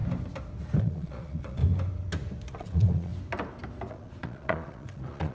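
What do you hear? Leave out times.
Scattered light clicks and taps of hands working on wiring and plastic parts, with a few low thumps.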